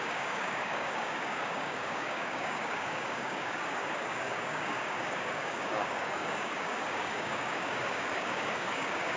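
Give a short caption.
Waterfall pouring over rocks.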